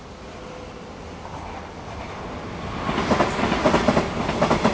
環南路二段1號, Pingzhen Dist., Taoyuan City - Next to the rails
Next to the rails, Cicada cry, Traffic sound, The train runs through
Zoom H2n MS+XY
Taoyuan City, Taiwan, 28 July, 08:34